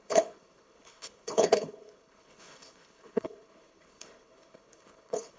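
A spatula knocking and scraping against a small glass bowl and the stainless steel mixing bowl of a stand mixer as butter is scraped in: a short clink about half a second in, a cluster of clinks and scrapes around one and a half seconds in, and one more near the end.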